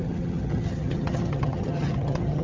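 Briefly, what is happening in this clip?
Bus engine and road noise while the bus is driving: a steady low drone whose pitch drifts slowly up and down, with scattered rattles and knocks.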